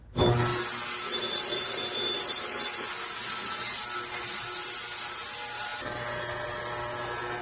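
Benchtop ultrasonic cleaner running: a steady electric hum with a high cavitation hiss from the liquid-filled tank. It switches on about half a second in and shuts off just before the end, swelling slightly midway as a beaker is held down in the bath.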